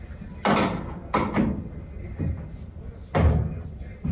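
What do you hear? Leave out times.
Irregular sharp knocks and clunks from a clothes dryer's cabinet and front as it is worked on by hand: about a dozen.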